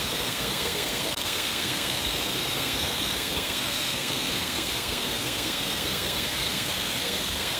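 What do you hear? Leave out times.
Waterfall pouring onto rocks and into a plunge pool: a steady, unchanging rush of water with a bright, hissy edge.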